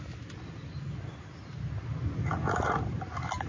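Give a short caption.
Scattered sharp clicks and small knocks with rustling, coming in short clusters.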